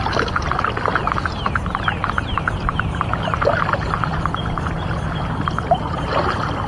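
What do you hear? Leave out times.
Baitcasting fishing reel clicking in a fast, uneven run while a hooked fish strains the bent rod, over a low steady rumble of water and air.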